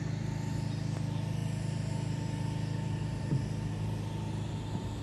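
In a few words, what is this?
engine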